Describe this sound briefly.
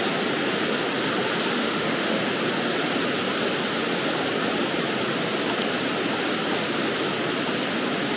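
Rushing water of a mountain stream, a steady even hiss that does not change.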